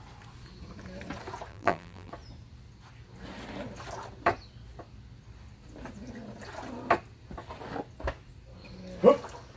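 A person performing a taekwondo form: four sharp, short sounds about two and a half seconds apart as the techniques are snapped out, the last the loudest, with fainter movement and breath sounds between.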